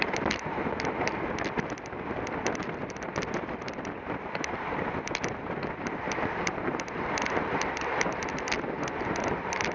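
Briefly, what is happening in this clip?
Steady rush of wind on the microphone at riding speed, with many sharp clicks and rattles scattered irregularly through it.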